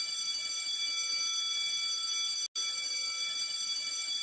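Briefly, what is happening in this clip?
Electric school buzzer bell sounding a loud, steady, even tone.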